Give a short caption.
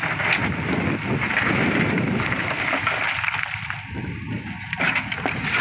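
JCB 3DX backhoe loader working: its diesel engine runs under load as the rear bucket digs through and lifts broken stone, a dense rumbling noise with scattered clicks of rock.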